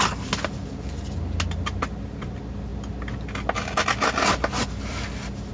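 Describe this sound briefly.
Knife blade slicing and scraping through packing tape on a cardboard box, with irregular scratches and taps of the cardboard being handled.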